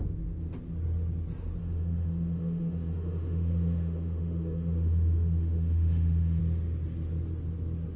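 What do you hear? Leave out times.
Gondola lift cabin running along its cable, heard from inside the cabin: a steady low rumble and hum.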